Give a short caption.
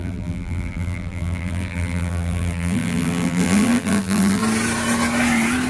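Nissan Patrol 4x4's diesel engine running at low revs under load.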